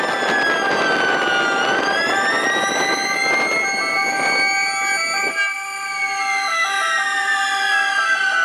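Several ambulance sirens sounding together: one slow wailing siren glides down, rises over a few seconds, then falls again, over two-tone sirens stepping back and forth between steady pitches. A hiss under the sirens cuts off about halfway through.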